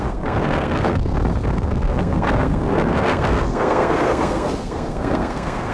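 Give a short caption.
Wind buffeting the microphone of a camera moving fast down a ski slope: a loud, rumbling rush that swells and drops in surges.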